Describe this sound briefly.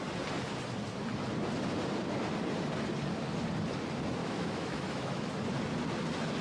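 Water rushing and splashing along the hull of a sailing yacht driving hard through waves under sail, mixed with wind on the microphone.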